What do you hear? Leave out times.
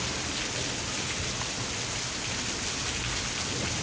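Steady, even hiss throughout.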